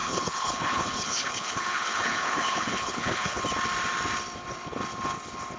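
1928 American Tool 36-inch bandsaw running with a steady hum while its blade cuts through an ash spoon blank, the saw carrying the cut without bogging down. The cut grows more uneven with scattered clicks near the end.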